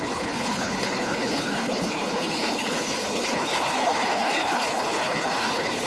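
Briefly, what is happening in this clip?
CSX intermodal freight train of double-stack container and trailer cars rolling past: a steady clatter and rumble of wheels over the rails.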